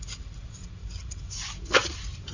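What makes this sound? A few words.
paper tearing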